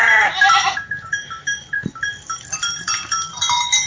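One wavering bleat from the penned goats and sheep at the start, then the light, irregular clinking of livestock neck bells.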